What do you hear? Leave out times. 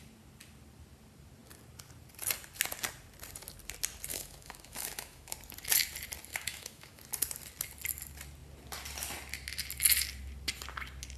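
Small plastic container of beads being handled: the lid clicking and small plastic beads rattling as they are tipped into a glass dish, heard as a scattering of sharp clicks and short rattles.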